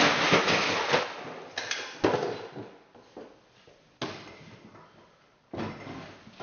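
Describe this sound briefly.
A person tripping and falling to the floor.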